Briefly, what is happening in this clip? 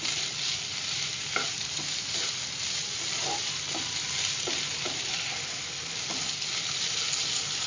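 Penne pasta and vegetables in sauce sizzling in oil in a nonstick frying pan as they are stir-fried, with a spatula scraping and tapping against the pan now and then.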